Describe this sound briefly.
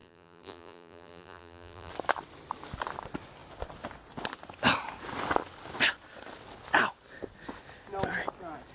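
Footsteps pushing through dense weeds and brush: leaves and stems rustling and twigs crackling underfoot in a run of short snaps.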